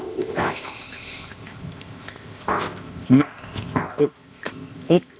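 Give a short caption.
Pedal-drive fishing kayak under way.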